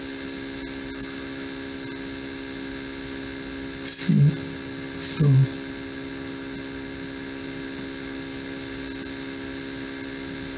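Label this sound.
electrical hum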